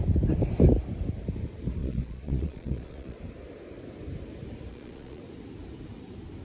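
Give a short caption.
Wind buffeting the microphone of a camera moving with a snowboarder riding powder.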